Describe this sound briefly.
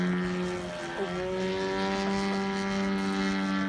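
Engine and propeller of a 2.7 m Pilot RC 330 SV aerobatic model plane in flight, pitch rising and falling with the throttle through the manoeuvres.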